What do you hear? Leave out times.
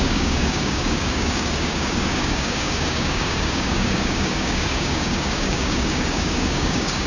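Heavy rain pouring steadily.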